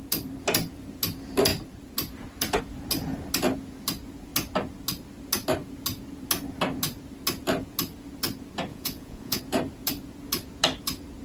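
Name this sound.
clock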